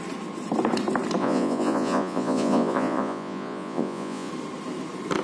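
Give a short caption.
Thermal receipt paper crackling and rustling as it is wound tightly by hand around a marker pen, with many small clicks.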